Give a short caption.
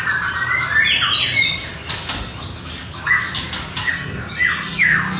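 Caged white-rumped shama singing: a run of short repeated whistled phrases.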